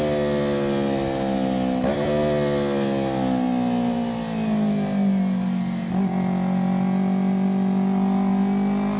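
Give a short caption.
Yamaha YZF-R3 parallel-twin engine under hard track riding: the pitch climbs and drops many times over as the rider accelerates, changes gear and rolls off for corners.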